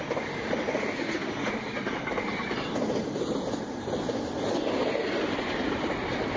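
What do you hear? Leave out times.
Double-stack container cars of a fast intermodal freight train passing close by: steady, loud rolling noise of steel wheels on the rails, with no locomotive heard.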